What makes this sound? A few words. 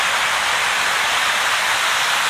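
stream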